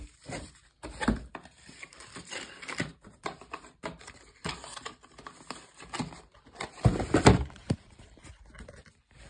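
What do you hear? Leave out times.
Plastic-wrapped clothing and cardboard box flaps being handled while packing a box: irregular crinkling, rustling and scraping, with a few thumps.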